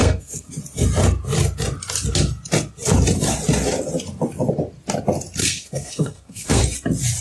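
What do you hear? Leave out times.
Packing tape on a cardboard shipping carton being slit and worked open with a small hand cutter.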